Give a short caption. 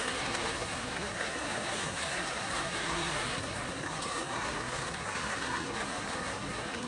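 Scania truck's diesel engine running as the truck manoeuvres slowly.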